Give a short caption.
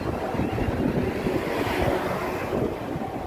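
Southern Class 377 electric multiple unit running into the station platform.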